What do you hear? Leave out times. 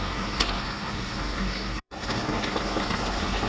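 Masala gravy bubbling at a simmer in an iron kadai around a whole chicken, with a ladle scooping and pouring the gravy.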